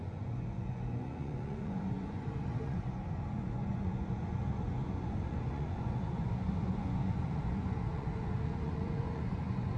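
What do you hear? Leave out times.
A car accelerating hard, its engine note rising and falling over a steady rush of road and wind noise.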